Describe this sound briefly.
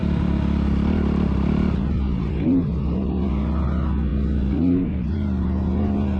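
A 250cc motocross dirt bike engine running steadily at low revs.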